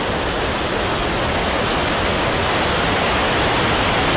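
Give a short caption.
Rushing airflow and engine noise heard from a camera riding on an RC turbine jet in flight.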